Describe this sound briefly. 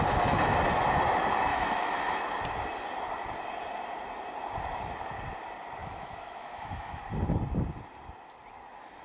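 A Class 150 Sprinter diesel multiple unit approaches and passes.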